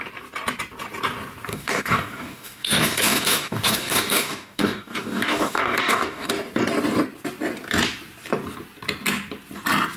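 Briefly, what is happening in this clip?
Drilled steel flat bars, bolts and locking pliers clinking and clattering on a workbench as metal parts are clamped and bolted together by hand.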